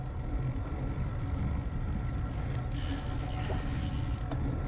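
Steady low rumble of wind buffeting and road noise while moving, with a few faint clicks.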